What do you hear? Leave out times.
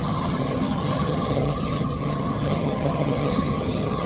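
Long-handled propane torch burning steadily.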